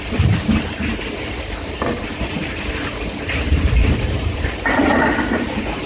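Kitchen knife chopping leafy green stems on a wooden chopping board: scattered short knocks, with a louder noise lasting about half a second about five seconds in.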